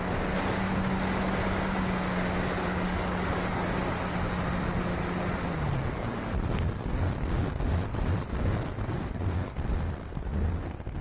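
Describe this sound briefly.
Electric motor and propeller of a ParkZone P-51D RC plane droning steadily, heard with heavy wind rush on the canopy-mounted camera.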